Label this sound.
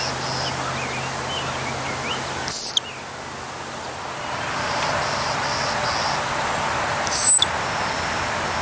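ground squirrel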